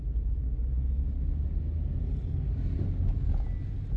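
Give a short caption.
An engine running with a steady low drone.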